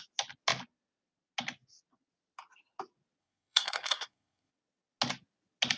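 Computer keyboard typing: short runs of keystroke clicks with pauses between them.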